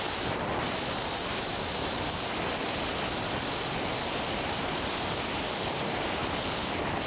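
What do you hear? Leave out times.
Steady rushing of air over the onboard camera of an RC plane in flight, an even hiss with no clear motor tone.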